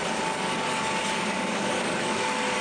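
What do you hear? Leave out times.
Air ambulance helicopter, a Eurocopter AS365 Dauphin, taking off and climbing away overhead. A steady turbine whine runs over loud rotor noise.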